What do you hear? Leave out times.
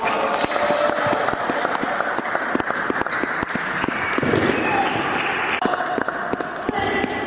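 Table tennis balls clicking irregularly off bats and tables, many from several tables in play at once, in a reverberant hall, with voices calling in the background.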